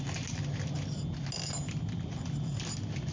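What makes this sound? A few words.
handling noise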